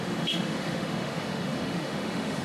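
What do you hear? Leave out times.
Asphalt paver's diesel engine running steadily, heard close up.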